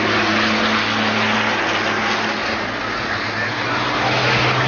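Race truck diesel engines running hard as the trucks lap the circuit: a steady, loud engine drone over a wide hiss, its pitch stepping up slightly about four seconds in as another truck comes closer.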